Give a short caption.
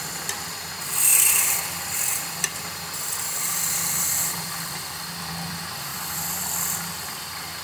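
Wood lathe running with a steady hum while a hand-held turning tool cuts into the spinning wooden goblet blank, giving repeated bursts of scraping cutting noise as the tool bites.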